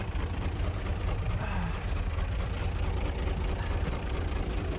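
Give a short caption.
UTB U445 DT tractor's diesel engine running steadily, heard from inside the open cab as a loud, even low rumble.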